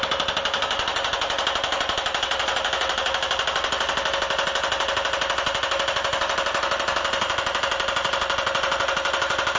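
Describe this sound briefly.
Steel sheet piles being driven by a hydraulic hammer: a continuous, rapid, machine-gun-like hammering of metal on metal.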